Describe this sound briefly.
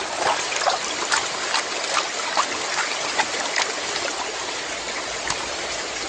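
Creek water running and splashing around a plastic gold pan being worked under the surface to wash out gravel and clay.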